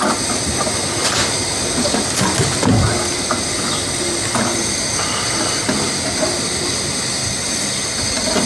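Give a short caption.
Steady hiss of a portable butane canister stove's gas burner running at full heat under a pot of molten lead.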